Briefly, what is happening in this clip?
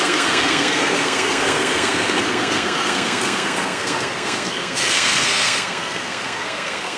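Traxx 3 electric locomotive with a container freight train pulling past.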